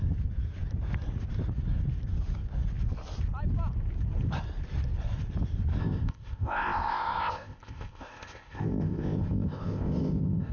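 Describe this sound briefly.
Low, bumpy rumble of a mountain bike rolling over rough grassy ground, with wind on the microphone.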